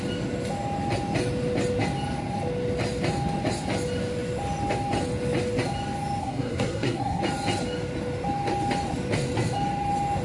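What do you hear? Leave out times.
Container freight train wagons rolling past, a steady rumble with wheels clacking over the rail joints. Over it.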